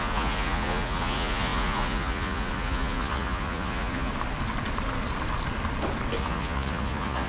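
Beaten egg sizzling steadily on a hot steel flat-top griddle, with a few light taps and scrapes of a spatula in the second half.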